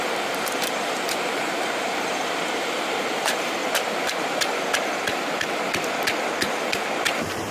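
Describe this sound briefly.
Chopping with a blade.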